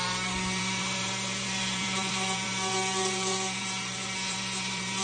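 Dremel rotary tool with a sanding drum spinning up and then running steadily at low speed, a steady motor whine, as the drum lightly sands into foam board.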